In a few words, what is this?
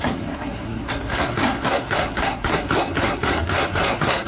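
hydraulic breaker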